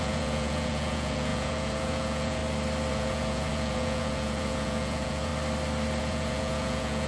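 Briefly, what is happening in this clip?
Hoover Decade 80 upright vacuum cleaner running steadily at normal speed: a steady motor-and-fan whine that wavers slightly in pitch over a low hum. It carries a vibration that the owner thinks comes from brushroll bearings worn by carpet freshener powder.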